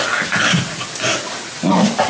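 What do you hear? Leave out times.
A Doberman puppy and a corgi play-fighting, with short irregular bursts of dog vocalising: growls and whines from rough play.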